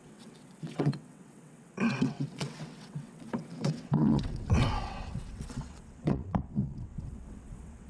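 ABS drain fittings and a torpedo level being handled against the pipe: scattered knocks and clicks, with a few short scrapes as the fitting is worked into position.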